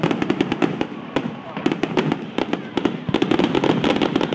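Aerial fireworks display bursting in rapid succession: a dense barrage of bangs and crackles, several per second, some louder than others.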